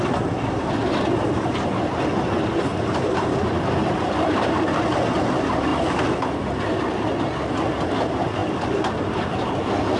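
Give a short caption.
Deutz OMZ 117 narrow-gauge diesel locomotive hauling skip wagons, heard from the train: the engine running steadily under the wheels clicking over rail joints.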